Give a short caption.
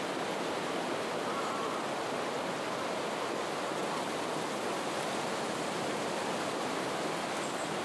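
Soft wind rustling through marsh reeds, with water lapping at the shore.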